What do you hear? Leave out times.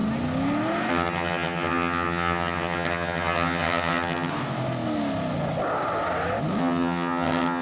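Motorized firematic race cart's engine revving hard, its pitch climbing and dropping again and again as it accelerates and shifts.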